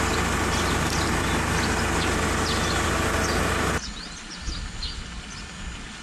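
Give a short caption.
Outdoor countryside ambience.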